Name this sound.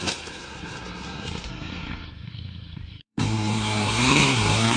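dirt bike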